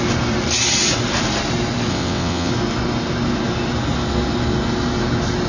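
One short spray of hairspray, a brief hiss about half a second in.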